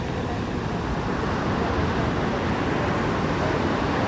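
Twin-engine widebody jet airliner on final approach, heard as a steady low rushing rumble that builds slightly as it nears, over wind and surf.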